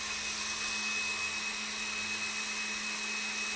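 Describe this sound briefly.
Electric blender starting up and running steadily at high speed, with a steady high whine, while it purées tofu, herbs and a little water into a creamy sauce.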